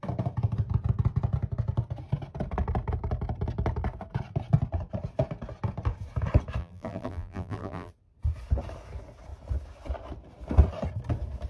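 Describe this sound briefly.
Fingertips and nails tapping on a mirror's glass in quick, light, irregular taps.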